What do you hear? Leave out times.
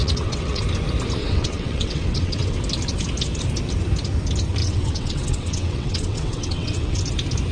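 Battered banana pieces frying in a wok of hot oil over a wood fire: a soft, steady sizzle full of small crackles and spits.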